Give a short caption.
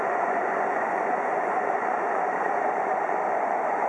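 E2 series Shinkansen departing and gathering speed, its cars passing close by with a steady rush of wheel and air noise.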